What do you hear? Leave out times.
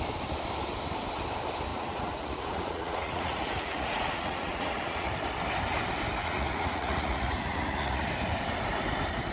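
Lower Düden Waterfall plunging off the cliff into the sea: a steady, unbroken rush of falling water.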